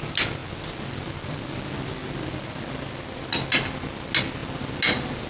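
A spoon stirring sweet corn kernels in a ceramic bowl: a handful of faint, short clicks as the spoon knocks the bowl, one about half a second in and the rest clustered in the second half, with near silence between.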